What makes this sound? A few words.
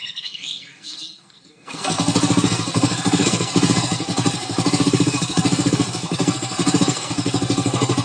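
motorcycle engine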